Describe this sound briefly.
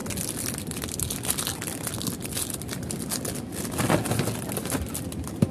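Plastic candy wrapper crinkling and rustling as hands tear it open and handle it, with many small irregular crackles.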